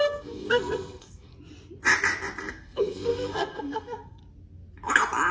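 African grey parrot making four short, laugh-like vocal bursts, the last near the end being the start of a mimicked Tamil phrase, 'let's go in the cage'.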